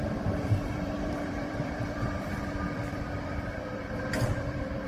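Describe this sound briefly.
Passenger train hauled by an electric locomotive pulling out and rolling past, its wheels running over the rails with a steady hum beneath.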